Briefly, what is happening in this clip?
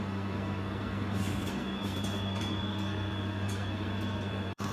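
ABL80 FLEX blood gas analyzer running its sensor initialization: a steady low machine hum with a thin high whine that starts and stops a few times as it pumps solution through the new sensor cassette.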